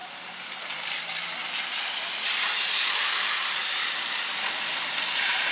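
Steady hiss of rain on wet pavement and leaves, growing louder about two seconds in.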